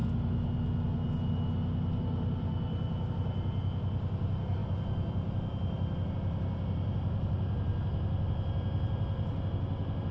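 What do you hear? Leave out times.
VDL Citea LLE 120 city bus driving, its engine and drivetrain running steadily with a low hum and rumble.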